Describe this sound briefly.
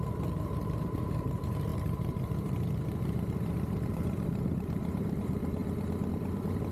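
Motorcycle engine running under way.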